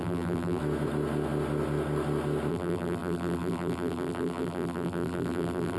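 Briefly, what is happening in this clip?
Top 80 two-stroke paramotor engine and propeller on a ground run-up.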